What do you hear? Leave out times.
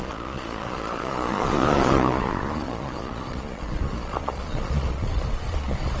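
Wind buffeting a handlebar-mounted action camera's microphone on a moving road bike, over a steady low tyre-and-road rumble, with scattered light clicks and rattles from the bike.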